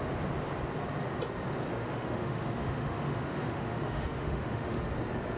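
Caterpillar 657E twin-engine wheel tractor scrapers working in push-pull while loading dirt. Their diesels give a steady, loud drone under load.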